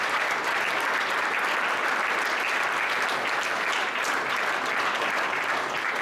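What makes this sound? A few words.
crowd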